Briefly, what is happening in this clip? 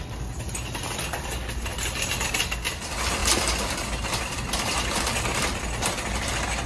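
A loaded wire shopping cart rolling across a hard store floor.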